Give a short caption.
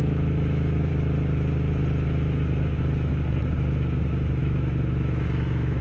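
Royal Enfield Interceptor 650's parallel-twin engine running through a Powerage aftermarket exhaust while riding, at a steady pitch.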